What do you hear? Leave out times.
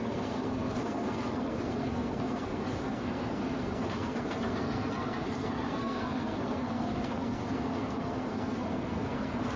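A steady mechanical drone with a constant low hum, like an engine or motor running without change.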